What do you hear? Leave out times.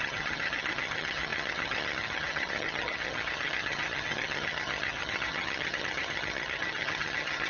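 A sawmill's engine running steadily at idle while the saw is not cutting.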